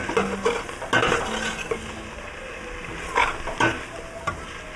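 Metal slotted spoon stirring chopped green pepper and onion in oil in a stainless steel pot, with several sharp clinks and scrapes of the spoon against the pot. The vegetables fry with a soft sizzle underneath.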